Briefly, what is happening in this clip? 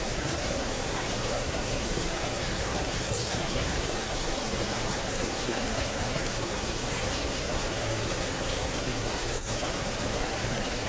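Steady, even rushing noise like a flowing stream.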